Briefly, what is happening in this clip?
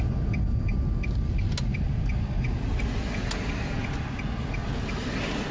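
Car cabin road and engine rumble while driving.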